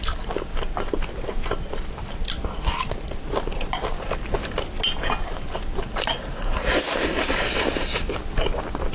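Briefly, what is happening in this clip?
Close-miked eating of stir-fried yakisoba noodles: chewing.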